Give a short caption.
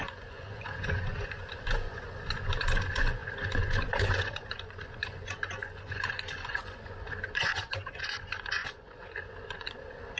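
Bicycle on the move, its rear freewheel ratchet ticking as it coasts, with irregular clicks and rattles from the bike over the road surface.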